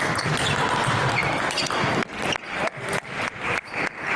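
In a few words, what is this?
table tennis ball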